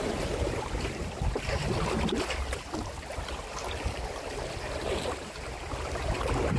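Wind buffeting the microphone over small waves washing against a rocky shore, a low, uneven rumble that eases off in the middle and picks up again near the end.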